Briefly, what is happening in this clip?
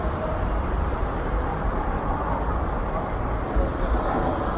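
Street traffic.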